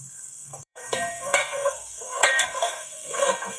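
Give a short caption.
Chopped onion and garlic sizzling in oil.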